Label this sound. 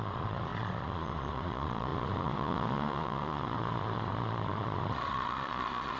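machinery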